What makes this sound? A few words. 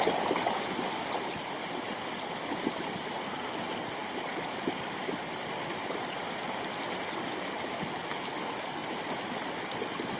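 stream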